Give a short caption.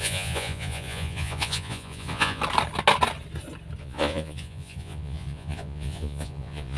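Car engine idling as it warms up, a steady low hum, under close handling noises from a cardboard parcel being opened by hand: scraping, rustling, tearing and small clicks.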